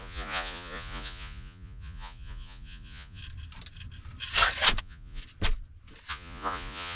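A twig broom brushing and scraping over a dirt-and-log floor and a wooden door, with scattered knocks; a sharp knock about five and a half seconds in is the loudest sound.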